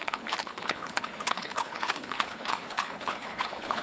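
Shod hooves of several horses clip-clopping on asphalt: a steady stream of sharp hoof strikes at an uneven rhythm from ridden horses and a team pulling a wagon.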